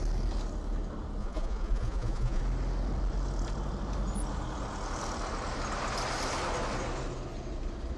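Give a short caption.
Car driving through town streets, heard from inside.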